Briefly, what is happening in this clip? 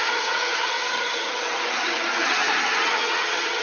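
Several radio-controlled off-road race cars running together, their motors revving up and dropping away in overlapping pitches that rise and fall.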